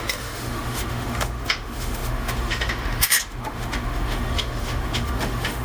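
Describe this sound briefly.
Metal clicks and scrapes as a Honda S2000 rear brake caliper bracket is fitted over a slotted rotor and held against the hub knuckle.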